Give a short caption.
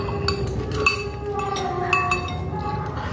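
Metal forks and spoons clinking and scraping against ceramic bowls of noodles in a run of irregular light clinks.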